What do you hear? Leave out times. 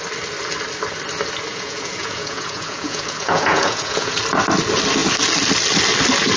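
Onions and ginger-garlic paste sizzling in hot oil in an Instant Pot's steel inner pot on high sauté, stirred with a wooden spoon.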